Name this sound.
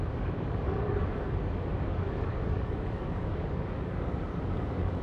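ship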